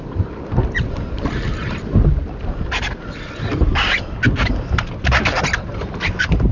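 Wind buffeting the microphone over water sloshing around a small boat, with a run of sharp clicks and knocks from rod, reel and tackle being handled.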